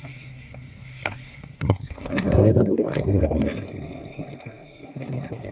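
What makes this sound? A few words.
scuba bubbles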